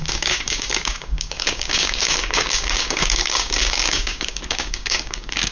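A silver metallized anti-static bag crinkling as it is crumpled and pulled open by hand: a dense, irregular crackle throughout.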